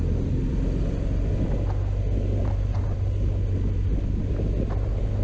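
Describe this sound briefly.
Motorcycle engine running steadily under way, a constant low rumble, with wind rushing over the microphone.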